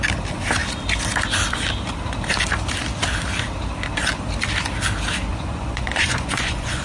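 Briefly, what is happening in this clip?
Glossy paper booklet being handled and its pages turned, with scattered rustles, scrapes and light clicks.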